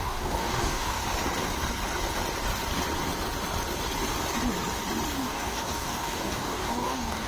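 Tubewell water gushing from a large discharge pipe into a concrete tank, a steady rushing rumble. A loud splash comes right at the end as a bather dives in.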